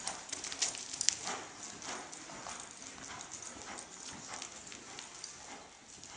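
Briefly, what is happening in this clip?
Hoofbeats of a ridden horse loping on sand footing: a continuous run of soft knocks as its hooves strike the ground.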